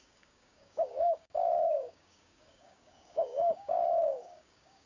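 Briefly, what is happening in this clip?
Spotted dove cooing.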